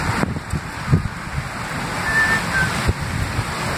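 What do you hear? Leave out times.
Heavy thunderstorm rain pouring steadily.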